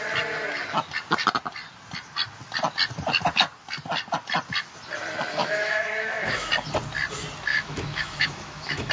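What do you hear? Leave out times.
Farm-animal calls: rapid duck-like quacking with several longer drawn-out calls, one of them rising in pitch.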